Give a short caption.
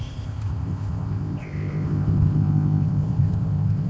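A passing motor vehicle.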